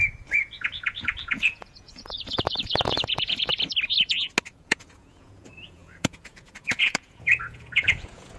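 A songbird calling: a string of short high whistled notes stepping up in pitch, then a fast rapid run of repeated notes, and a few more notes near the end. A couple of sharp taps, from a knife working on a wooden chopping stump, fall between the bird's notes.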